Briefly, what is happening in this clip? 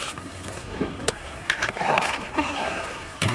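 A metal ladle scraping and stirring chicken pieces through thick masala paste in a large steel cooking pot, in irregular strokes with occasional knocks against the pot.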